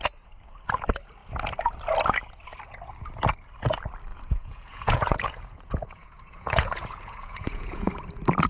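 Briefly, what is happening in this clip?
Sea water splashing and sloshing against a camera held at the waterline by a swimmer, in quick, irregular splashes.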